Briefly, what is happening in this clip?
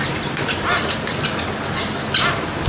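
Flock of hawfinches and tree sparrows at a seed feeder: a scatter of short, sharp, high calls and chirps, coming irregularly throughout.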